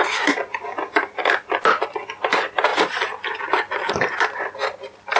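Cardboard box and plastic packaging insert scraping and crinkling as the insert is pulled out of the box end, in many short, irregular rustles and clicks; the insert is stuck and catching inside the box.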